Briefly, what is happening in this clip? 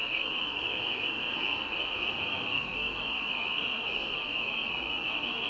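A dense chorus of spring peepers: many high peeping calls merge into one steady, shrill ringing that does not let up.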